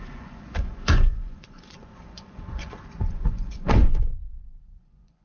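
Clicks, rattles and knocks from someone moving about and getting out of a pickup truck's cab, with a loud knock about a second in. A car door slams shut about four seconds in.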